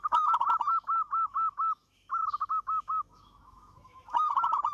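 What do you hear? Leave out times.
Zebra dove (perkutut) singing.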